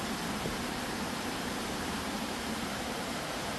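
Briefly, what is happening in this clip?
Heavy tropical downpour: a steady rush of rain.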